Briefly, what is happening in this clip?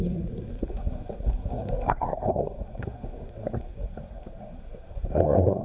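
Muffled water sloshing and gurgling around a camera held at and below the sea surface, heard as a continuous, churning, low noise that swells and fades.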